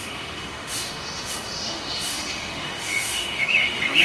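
Birds calling in the forest canopy: many short, arching whistled chirps, with a louder cluster of quick chirps near the end, over a steady outdoor hiss.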